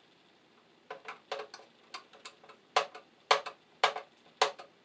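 Sharp metallic clicks from a hand tool and a bare copper ground wire knocking against a steel sub panel enclosure as the wire is worked into place. Several small clicks come first, then four louder ones about half a second apart.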